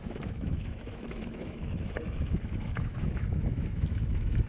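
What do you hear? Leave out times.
Mountain bike rolling over a dirt singletrack, its tyres crunching on the trail under heavy wind rumble on the camera's microphone, with scattered clicks and rattles from the bike.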